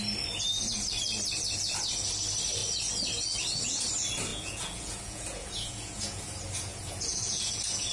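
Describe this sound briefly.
Sanger birds singing: two long phrases of fast, high trilled warbling.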